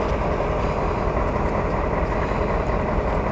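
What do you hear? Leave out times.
Steady engine noise, an even running hum that does not change.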